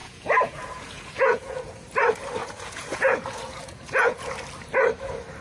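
A dog barking six times at an even pace, about one bark a second.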